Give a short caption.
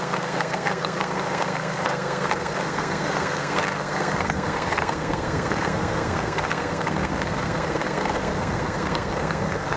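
Multirotor drone's motors and propellers humming steadily, picked up by the onboard camera's microphone. The pitch shifts in small steps as the motors adjust.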